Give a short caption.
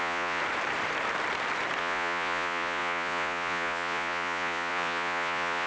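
Large audience applauding steadily, a dense, even clapping that holds at one level.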